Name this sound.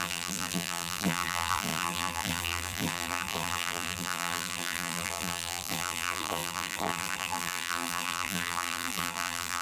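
water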